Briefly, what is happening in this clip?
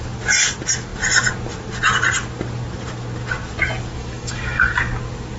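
Felt-tip marker writing on paper: a faint run of short, separate strokes with small gaps between them.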